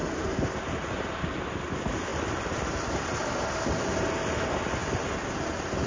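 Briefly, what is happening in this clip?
Diesel engine of heavy road-building machinery running steadily.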